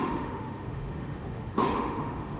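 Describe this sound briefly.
Tennis ball struck by rackets and bouncing on an indoor hard court during a rally.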